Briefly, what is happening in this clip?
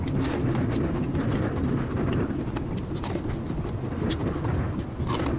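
Close-up eating sounds: chewing, with many small scattered clicks and taps of a metal spoon on the food and plate.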